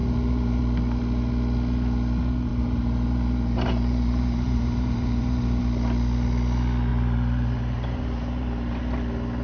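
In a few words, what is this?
excavator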